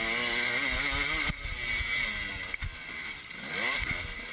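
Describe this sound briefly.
2009 KTM 250 EXC two-stroke enduro bike engine under riding load, revving up and falling back again and again as the throttle opens and closes. Wind rushes over the bike, with a few sharp knocks from bumps.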